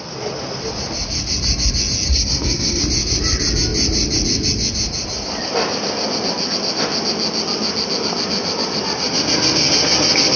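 Cicadas singing in the trees: a steady, high, finely pulsing buzz that grows louder near the end, with faint footsteps on the path.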